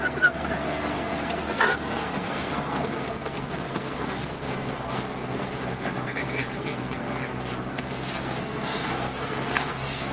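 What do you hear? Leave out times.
Lada Niva engine running steadily, heard from inside the cabin while driving on a rough dirt road, with a few short knocks and rattles from the body over the bumps.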